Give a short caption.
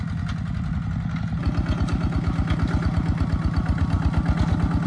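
Walking tractor's single-cylinder diesel engine running steadily with a rapid, even chug while it pulls a disc plough through the soil.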